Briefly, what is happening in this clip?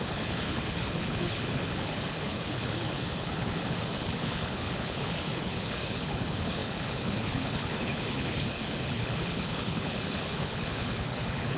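Aircraft turbine engine running steadily: a constant high whine over an even, unbroken noise.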